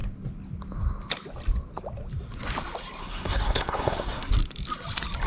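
Ultralight spinning reel being handled and cranked: scattered clicks, then a steady high-pitched whine from about four seconds in as the reel winds line.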